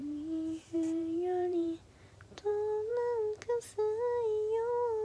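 A young woman humming a tune: a short lower phrase, then after a brief pause a longer, higher phrase, broken for a moment about three and a half seconds in.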